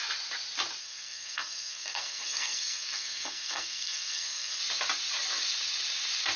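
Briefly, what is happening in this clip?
Chicken masala sizzling in a non-stick frying pan as a spatula stirs it, with scattered scrapes and clicks of the spatula against the pan.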